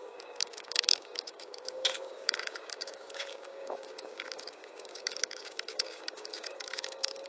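Small steel trowel scraping and patting wet cement mortar along the top edge of a wooden form, in a string of short scrapes and taps.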